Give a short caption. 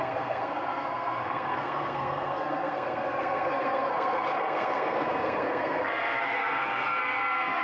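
DCC sound decoder in an HO-scale model of an NSWGR 43 class diesel locomotive, playing through two small megabass speakers.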